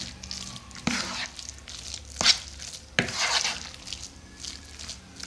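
Steel spoon stirring grainy, crumbly kalakand mixture in a bowl, cooked to the crumbly stage. Soft scraping and crunching, with four sharp knocks of the spoon against the bowl.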